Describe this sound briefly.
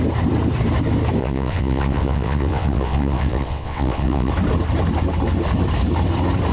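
Vehicle engine running steadily at low revs.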